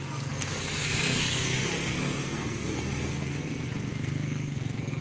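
Motorcycle engine running at low revs close by, a steady low engine note, with a brief rise in hissing noise a second or so in.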